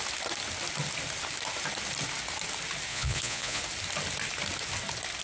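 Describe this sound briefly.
Light rain pattering on surfaces: a steady soft hiss dotted with many small drop ticks.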